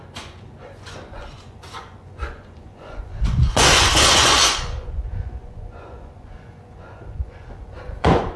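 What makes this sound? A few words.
barbell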